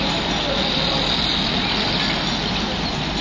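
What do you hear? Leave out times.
Outdoor ambience: a steady low hum of distant engines with faint bird chirps over it.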